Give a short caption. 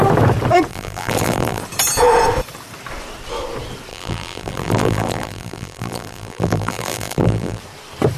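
A heavy block of rough stone being shoved and slid across the wooden plank bed of a cart, with scraping and thuds on the boards.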